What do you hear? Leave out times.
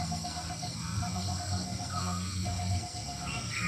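Birds chirping and calling in short, scattered notes.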